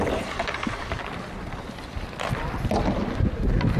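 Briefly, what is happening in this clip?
Ice hockey sticks clacking against the puck and ice, with skate blades scraping, as several sharp knocks spread through; low wind rumble on the microphone.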